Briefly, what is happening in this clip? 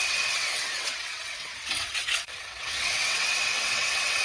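DeWalt cordless reciprocating saw cutting into a wooden utility pole.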